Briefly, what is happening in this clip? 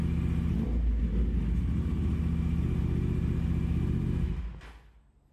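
Aprilia RS457's parallel-twin engine running at a steady idle through a freshly fitted aftermarket full-system exhaust (Akrapovic Evolution replica), loud and even in pitch.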